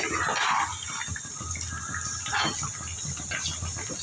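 Boiled potato chunks frying in hot oil in a pan, a steady faint sizzle and bubbling, with a few brief scrapes and stirs of a spatula against the pan.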